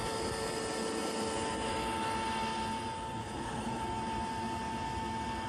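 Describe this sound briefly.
Atlas Copco GA11 rotary screw air compressor running steadily, its electric motor and belt-driven screw element giving a steady whine over an even rushing noise.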